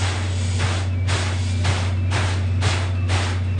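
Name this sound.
steam locomotive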